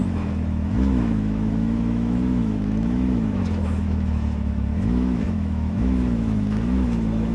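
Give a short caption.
Can-Am Maverick X3's turbocharged three-cylinder engine worked on and off the throttle over rocky ground, its pitch rising and falling again and again.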